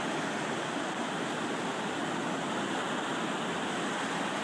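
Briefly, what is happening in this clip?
Ocean surf breaking and washing up over the sand: a steady rushing noise that swells and eases gently.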